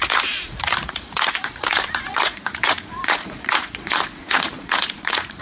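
Spectators clapping close by: sharp, fairly steady hand claps, about three or four a second.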